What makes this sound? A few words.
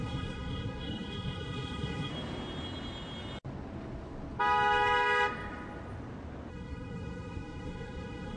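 siren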